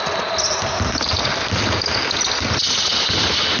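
A basketball bouncing on a wooden court during play, a series of irregular dull thumps, with short high squeaks of sneakers on the floor.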